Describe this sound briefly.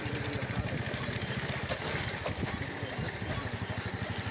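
A vehicle engine running at a steady speed, heard from on board while driving along.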